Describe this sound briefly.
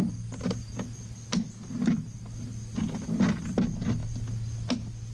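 Scattered knocks, clicks and short thuds of hands working gear and line aboard a small boat, over a steady low hum.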